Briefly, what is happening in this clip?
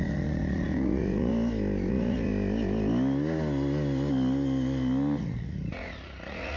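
Small dirt bike engine revving up and down as it rides through snow, its pitch rising and falling again and again.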